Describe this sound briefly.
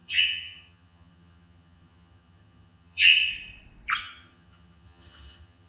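Budgerigar (pet parakeet) giving three short, sharp chirping calls.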